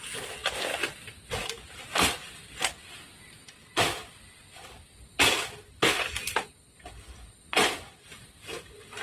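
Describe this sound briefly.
Bolo (machete) slashing through grass and brush.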